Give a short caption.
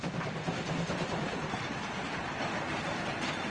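Steam locomotives. First comes loud steam hissing.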